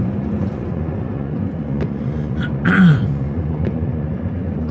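Lorry engine running at low speed inside the cab, a steady hum as the truck creeps along. About two and a half seconds in comes a brief vocal sound with a falling pitch, like a throat clearing or grunt.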